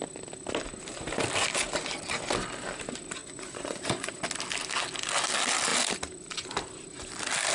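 Cardboard trading-card hobby box being opened by hand: crinkling and rustling of packaging and cardboard flaps, with a few sharp taps in the first half and two longer rustles near the end.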